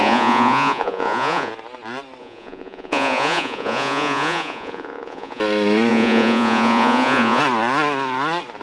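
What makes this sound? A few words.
dirt bike engine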